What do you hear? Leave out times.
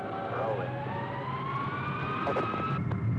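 Lockheed C-5 Galaxy's General Electric TF39 turbofan engines spooling up to takeoff power.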